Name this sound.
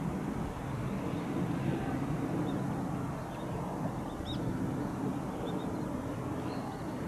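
outdoor ambience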